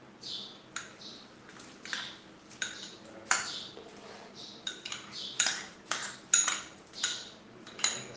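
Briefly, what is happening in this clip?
Metal spoon scraping and tapping against a glass bowl, many quick irregular clinks, as soaked ground rice paste is scraped out into a pan of hot milk.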